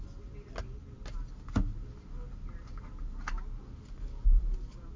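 Trading cards being flipped through by hand: scattered light clicks and snaps of card edges, with a dull thump about four and a half seconds in.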